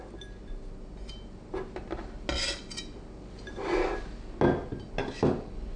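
A cleaver and a white ceramic bowl knocking and clinking as pork shreds are scraped off the blade into the bowl, followed by the bowl being moved across a wooden board and set down. There are a handful of separate short knocks, the sharpest in the second half.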